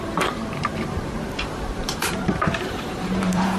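Light, irregular clicks and ticks of metal multimeter test probes tapping against the pins of a spindle's connector plug, with the sharpest clicks a little past two seconds in.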